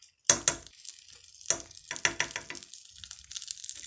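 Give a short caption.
Cooking in a nonstick frying pan.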